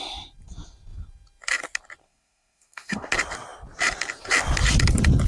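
A long-handled garden tool digging into a straw-mulched bed of soil: crunching and rustling of earth and dry straw, heaviest in the last two seconds as a clod of soil is lifted.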